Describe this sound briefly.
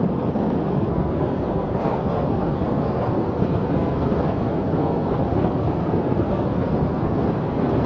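Steady rush of wind on the microphone of a roofless Milan Mk4 velomobile travelling at about 60 km/h.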